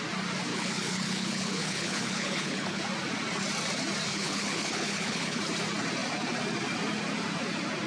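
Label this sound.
ambient noise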